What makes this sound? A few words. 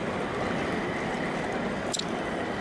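ship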